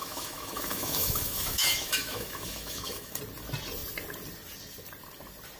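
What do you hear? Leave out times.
Wooden spoon stirring a wet, simmering curry in a stainless steel pot, with a few sharp knocks of the spoon against the pot.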